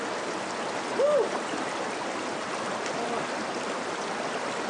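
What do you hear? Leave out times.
Creek water running steadily over and between boulders into a pool.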